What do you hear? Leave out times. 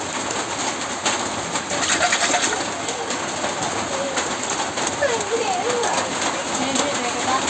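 A hand squelching and sloshing through buttermilk in a clay pot while scooping out hand-churned butter.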